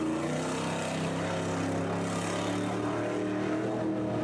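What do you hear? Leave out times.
Pickup truck engine revving up and down as it churns through deep floodwater.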